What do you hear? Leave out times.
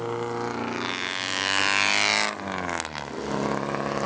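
Race cars driving past on a circuit, their engine notes climbing as they approach.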